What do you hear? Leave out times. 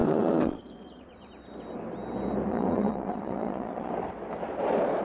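Helicopter running loud and steady as it flies in and sets down, its rotor and turbine heard throughout.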